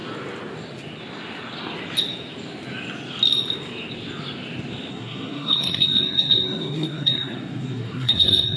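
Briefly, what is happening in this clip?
Two small terrier dogs play-fighting on a stone-tiled floor, over a steady low background murmur.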